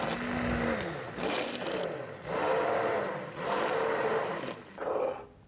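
Handheld immersion blender puréeing thick red lentil soup in a pot. Its motor whirs in a series of surges, the pitch dipping each time the blade works through the soup.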